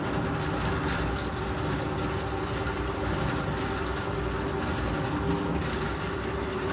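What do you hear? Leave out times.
A motor-driven machine running steadily with a continuous hum and noise, switched on just before.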